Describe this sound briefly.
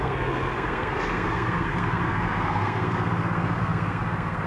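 Road traffic crossing a bridge.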